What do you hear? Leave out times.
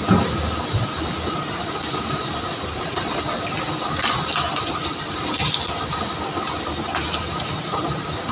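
Chopped onion and garlic sizzling steadily in hot oil in a frying pan.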